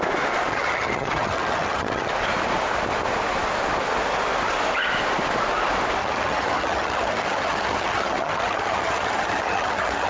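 Night-time city street ambience: a steady wash of distant traffic and the voices of passers-by, with a brief faint rising tone about five seconds in.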